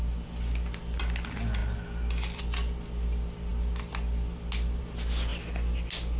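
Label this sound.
handling noise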